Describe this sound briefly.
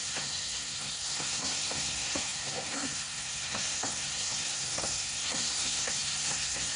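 Grated bottle gourd sizzling in ghee in a non-stick frying pan.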